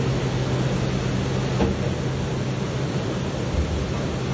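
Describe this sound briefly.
Snack-processing machinery running: a rotating coating drum pouring puffed snack balls onto a conveyor belt, giving a steady low hum over a constant rushing noise, with a few brief knocks.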